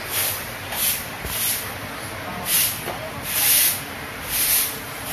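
Maspion orbit ceiling fan running at full speed: a steady low motor hum, with a hiss that swells and fades irregularly.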